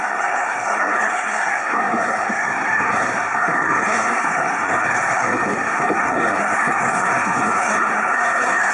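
LNER Class A4 Pacific Sir Nigel Gresley, a three-cylinder steam locomotive, getting under way: a steady rush of steam with faint, slow exhaust beats about once a second.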